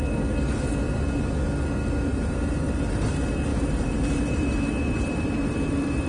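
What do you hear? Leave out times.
Airbus A320's CFM56 jet engines at high takeoff thrust, heard inside the cabin: a loud, steady rush with a held high whine and a low hum.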